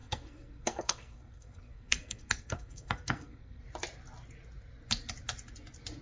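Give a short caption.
Spoon and metal pot knocking against ceramic bowls as thick grits are spooned out: faint, irregular sharp clicks and taps, some close together.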